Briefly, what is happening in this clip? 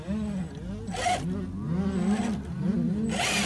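Radio-controlled rock crawler's electric motor and gear drive whining, its pitch rising and falling again and again as the throttle is worked.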